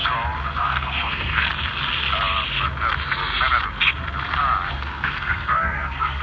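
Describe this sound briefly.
Recorded telephone conversation played back by an exhibit, the voices thin and narrow-band like a phone line, over a steady low hum.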